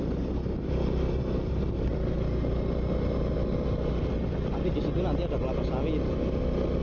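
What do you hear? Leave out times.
Motorcycle engine running steadily while riding along a dirt road.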